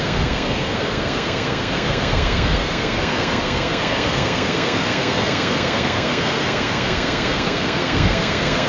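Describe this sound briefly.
Big storm waves on Lake Superior breaking and washing on the shore, a loud, unbroken wash of surf noise.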